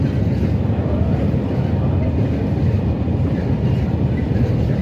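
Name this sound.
freight train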